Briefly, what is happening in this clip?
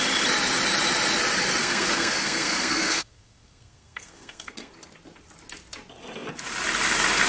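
Two stretches of steady workshop machine noise. First an induction heater runs with a faint high whine while it heats a steel rod red-hot.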